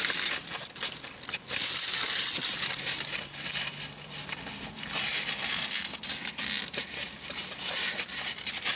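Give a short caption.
Subway sandwich paper wrapper crinkling and rustling as it is handled, in irregular bursts.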